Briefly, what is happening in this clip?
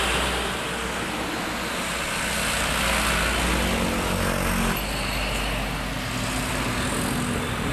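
Large diesel tour buses passing close by one after another, their engines running low under tyre and road noise, with other traffic behind; the sound swells and falls several times as each bus goes past.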